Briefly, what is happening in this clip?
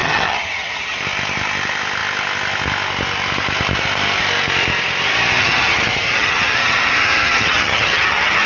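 Electric rotary hammer drill running, a continuous rapid hammering rattle as it bores holes into the floor along the base of a wall.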